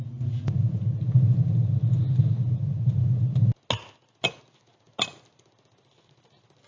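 A low steady rumble that stops abruptly about three and a half seconds in, followed by three sharp axe strikes on wood.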